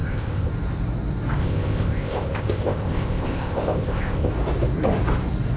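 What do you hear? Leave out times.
Grappling on foam mats: bodies and gi cloth shifting, rustling and thudding irregularly.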